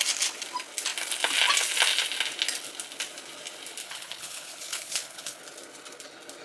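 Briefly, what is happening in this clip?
Instant Chapagetti noodles in their sauce sizzling in a stainless steel saucepan on a gas burner while being stirred with chopsticks, with many sharp clicks of chopsticks against the pot.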